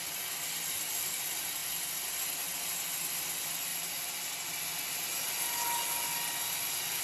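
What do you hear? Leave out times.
Band sawmill blade cutting lengthwise through a coconut palm log: a steady hissing whir of the running blade and its motor.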